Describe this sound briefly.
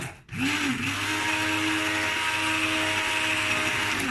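Electric hand blender blending a thick chocolate-hazelnut mixture in a steel pot: a short burst that spins up and cuts out.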